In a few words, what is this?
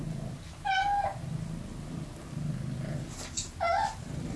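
cat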